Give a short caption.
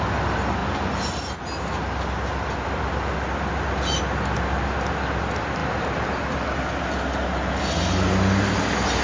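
Norfolk Southern-led freight train's diesel locomotives running as the train approaches, a steady low rumble.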